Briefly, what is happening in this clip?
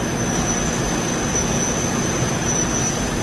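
Doosan TT1800SY CNC turning and milling center powered up and running: a steady machine hiss and hum with a constant high-pitched whine over it.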